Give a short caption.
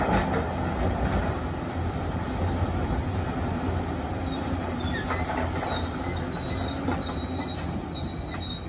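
Volvo crawler excavator's diesel engine running steadily under load as the bucket scrapes and prises rock, with rocks knocking and clattering throughout.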